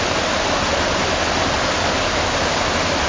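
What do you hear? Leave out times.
Water rushing steadily over a low stone weir, a constant hiss of falling white water.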